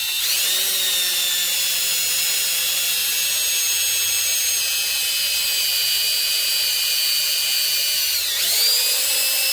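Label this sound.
cordless drill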